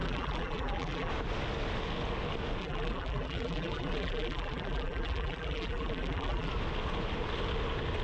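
Wind buffeting an action camera's microphone over the steady rolling noise of a gravel bike's tyres on a dirt and gravel trail.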